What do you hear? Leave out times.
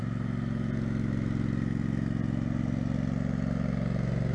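Engine of a lifted off-road Toro riding lawn mower running steadily as it is driven over rough, leaf-covered ground.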